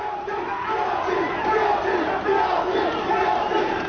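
A large crowd shouting, many voices overlapping at once, swelling up at the start and then holding steady.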